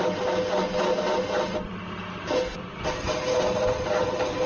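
Compressor opener's cutting blade running against the welded steel collar of a sealed reciprocating compressor: a steady machine hum with a rasping scrape that pulses about three times a second. The scraping eases briefly around the middle.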